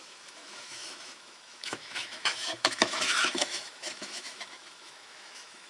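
Cardboard and paper craft pieces being handled and pressed together: after a quiet start, a short spell of light taps, clicks and crinkly rustling, loudest about three seconds in, then fading.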